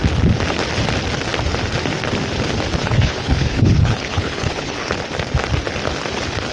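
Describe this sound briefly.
Wind on an open beach: a steady hiss.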